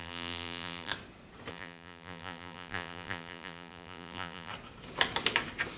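Scattered small clicks and taps of needle-nose pliers working on the Husqvarna 125b leaf blower's engine parts by the carburetor, with a quick run of clicks near the end.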